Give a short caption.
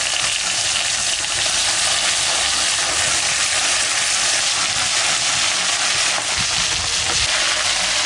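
Turmeric-coated foloi fish frying in hot oil in a wok, a loud steady sizzle with a spatula stirring and turning them.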